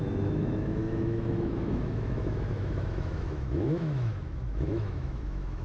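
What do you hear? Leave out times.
Suzuki Hayabusa's inline-four engine running through its exhaust at low road speed, pitch rising and easing off.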